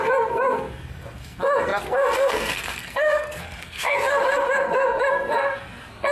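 A dog barking in quick, high-pitched runs of barks, several runs with short pauses between them.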